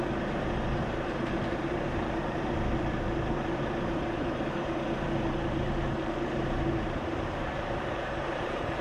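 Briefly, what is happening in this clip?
Heavy truck's diesel engine idling steadily.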